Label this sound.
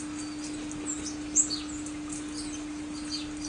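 birdsong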